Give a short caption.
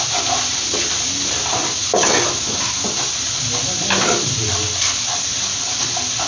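Chopped garlic sizzling in butter and oil in a nonstick frying pan while a wooden spatula stirs it, scraping and tapping against the pan now and then.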